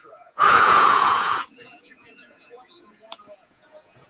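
A man's sigh: one long, breathy exhale lasting about a second, starting just after the beginning.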